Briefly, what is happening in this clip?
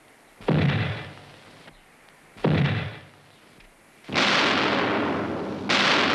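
Mortars firing.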